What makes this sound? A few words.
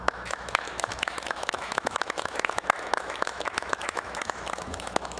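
applause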